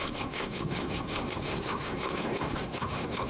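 A rapid, even rasping or ticking rhythm of about six short strokes a second, steady in pace and level.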